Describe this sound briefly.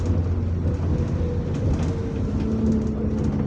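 Diesel bus engine and road noise heard from inside the moving bus.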